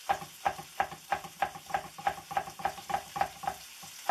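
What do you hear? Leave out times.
Knife chopping a green bell pepper into thin strips on a wooden cutting board.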